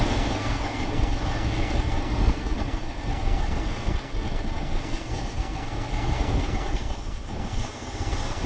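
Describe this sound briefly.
Royal Enfield Himalayan single-cylinder motorcycle engine running steadily while being ridden.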